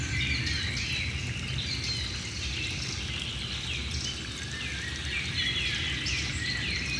Wild Meadow Summer-Dörflis Nature Park Haßberge Germany - Wild Meadow Summer
You can hear the wonderful sound of a wild meadow typical for this area. This place is full of life you can hear different insects and beetles, in a little further distance you can recognize the singing of different species of birds
Setup:
EarSight mic's stereo pair from Immersive Soundscapes
Bayern, Deutschland, July 2022